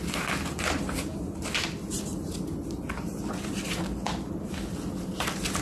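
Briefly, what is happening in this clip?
Paper and cardstock pages of a handmade junk journal being turned and handled.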